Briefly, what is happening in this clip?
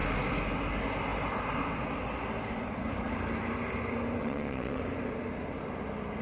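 Scania 143's V8 diesel engine labouring uphill under an 82-tonne load, drawing closer and growing louder.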